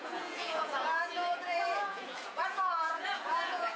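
Overlapping voices chattering in a large hall.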